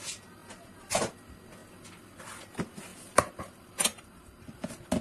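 Kitchen tools handled on a countertop: about five separate sharp clicks and knocks, such as a metal knife against a bowl and a cake ring being set down.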